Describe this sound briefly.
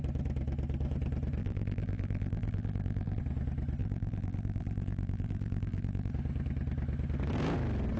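2012 Yamaha V Star 950's air-cooled, fuel-injected V-twin running through full-length Cobra chrome exhaust pipes. It idles steadily.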